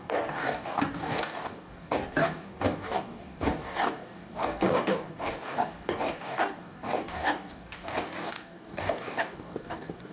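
Chef's knife slicing soft vegetables on a wooden cutting board: a quick, irregular run of cuts, each a short scrape and tap of the blade against the board, about two or three a second.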